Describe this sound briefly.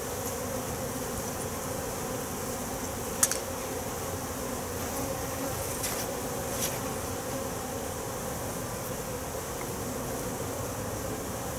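A mass of honey bees buzzing steadily around an open hive box.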